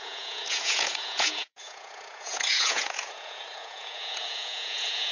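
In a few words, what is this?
handling noise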